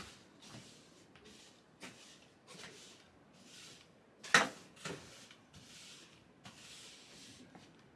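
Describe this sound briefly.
Broom sweeping a floor: repeated brushy swishes with sharp knocks.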